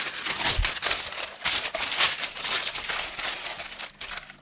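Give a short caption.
Baking parchment being unrolled, cut and crinkled as it is laid into a metal baking tray, in several spells of loud rustling.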